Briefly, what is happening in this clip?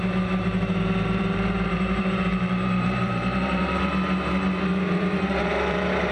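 DJI Phantom quadcopter's electric motors and propellers whining steadily, heard from the GoPro mounted on the drone. The pitch of the hum dips and rises a few times as the motors change speed.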